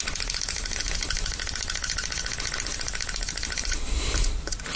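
Fine polishing side of a sanding stick rubbed quickly back and forth over a plastic model part, a fast even run of strokes that stops about four seconds in. The strokes are polishing a sanded-out seam line back to a shine.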